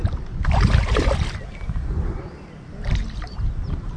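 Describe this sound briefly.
Hooked trout splashing at the water's surface beside the landing net.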